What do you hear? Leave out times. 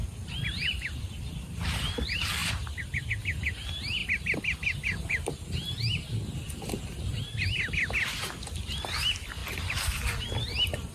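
Ducklings peeping.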